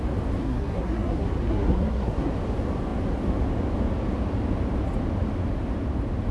三間村, Changbin Township - sound of the waves
sound of the waves, Great wind and waves
Zoom H2n MS+XY
Changbin Township, 花東海岸公路, 9 October 2014